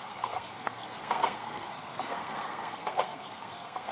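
Birds chirping and calling: many small high chirps with short, irregular louder calls every half second to second, over faint background hiss.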